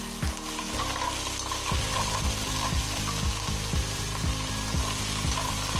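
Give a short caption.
Sea snails in their shells sizzling in hot oil in a wok while a wooden spatula stirs them with basil and aromatics.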